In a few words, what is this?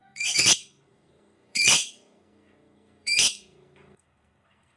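lovebird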